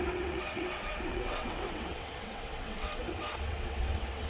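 FLSUN Super Racer delta 3D printer running a fast print: its stepper motors whine in short tones that keep changing pitch as the print head darts about, busiest in the first second and a half and again about three seconds in, over a steady hiss.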